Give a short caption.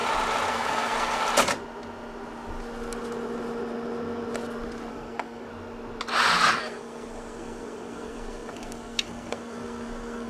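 Tandberg IS10 student cassette decks clicking as their transport mechanisms switch, over a steady electrical hum.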